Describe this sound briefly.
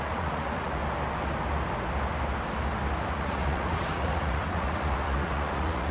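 CSX freight train's diesel locomotives running as they approach slowly: a steady low engine drone over a broad rumble, growing slightly louder.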